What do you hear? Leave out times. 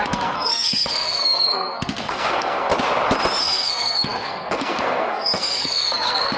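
Fireworks display going off in a rapid, continuous barrage of bangs and crackling.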